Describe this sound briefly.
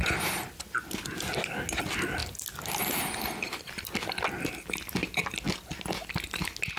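Close-miked wet eating sounds of creamy quark dessert with mango pieces taken from a metal spoon: many irregular mouth clicks, lip smacks and chewing.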